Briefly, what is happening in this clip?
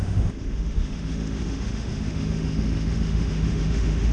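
Motorcycle engines. First the camera rider's own bike runs while riding.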